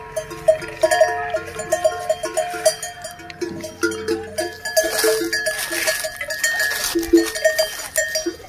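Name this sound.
cowbell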